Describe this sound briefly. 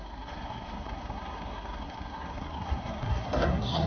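Heavy diesel machinery running at a lift site: a lorry and a large mobile crane idling.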